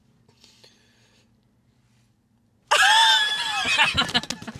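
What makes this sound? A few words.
laughter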